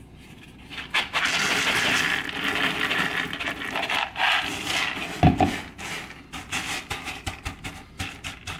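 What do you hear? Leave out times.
Dry pinto beans poured from a plastic bowl onto a cutting mat.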